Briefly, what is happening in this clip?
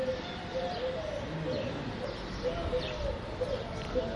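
Outdoor town ambience with small birds chirping and twittering throughout.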